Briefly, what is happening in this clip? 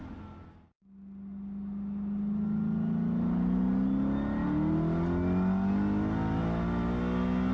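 Twin-turbo 4.2-litre 40-valve Audi V8 pulling hard, heard from inside the cabin, its note climbing with the revs and dropping back at each gear change.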